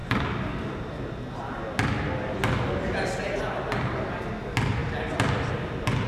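A basketball bounced on a hardwood gym floor, about six sharp bounces spaced unevenly, over voices murmuring in the hall.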